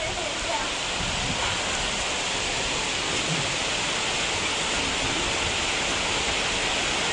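Heavy rain falling steadily, a dense, even hiss.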